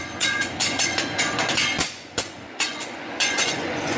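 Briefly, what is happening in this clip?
Hibachi chef's metal spatulas clacking and scraping on a steel teppanyaki griddle.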